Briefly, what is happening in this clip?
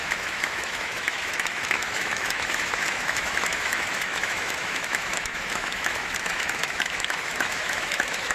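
Concert-hall audience applauding steadily, a dense patter of many hands clapping.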